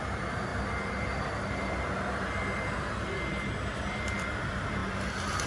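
Reversing beeper of an RC construction truck, a short high beep repeating about once a second from about half a second in, over a steady low rumble.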